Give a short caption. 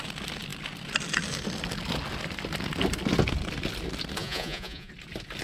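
Seawater pattering and splashing off a netted fish trap as it is hauled aboard, mixed with scattered clicks and knocks of the catch and gear being handled.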